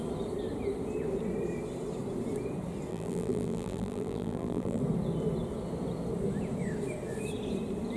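Garden ambience: a steady low drone of buzzing insects, with scattered short high bird chirps over it.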